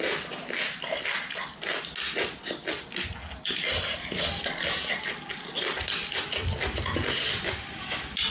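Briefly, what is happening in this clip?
Close-up eating sounds: wet chewing and lip smacks with many short clicks and crunches from a crunchy dry topping and cabbage eaten by hand.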